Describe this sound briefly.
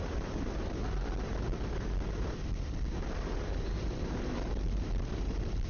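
Honda CBR150R's single-cylinder engine running steadily as the motorcycle cruises, under a constant low rumble of wind over the microphone.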